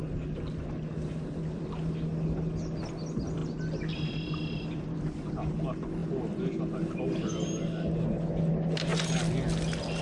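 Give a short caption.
Bass boat's bow-mounted electric trolling motor humming steadily.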